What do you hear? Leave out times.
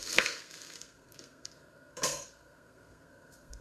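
Kitchen handling noises: a plastic tomato tray rustling and a wooden cutting board being moved and knocked on a wooden table, a string of short clatters and scrapes.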